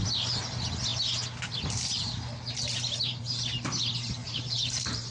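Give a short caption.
Many small birds chirping continuously in quick, high, downward chirps.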